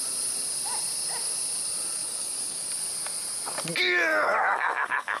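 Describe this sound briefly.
Steady high buzzing of insects.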